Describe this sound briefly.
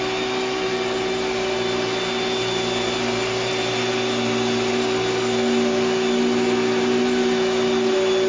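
2005 Hoover WindTunnel S3630 canister vacuum cleaner running, its motorised power nozzle pushed across carpet: a steady motor whine over rushing air, with a lower tone that wavers slightly now and then.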